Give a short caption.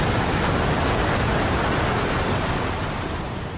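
Steady rushing road and wind noise inside a car cabin as the car rolls off a ferry ramp onto the pier road.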